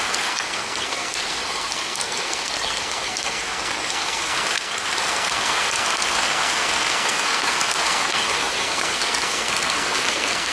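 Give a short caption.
A shower of rain mixed with small hail pattering steadily on a street and parked cars, as a dense even hiss that eases a little over time.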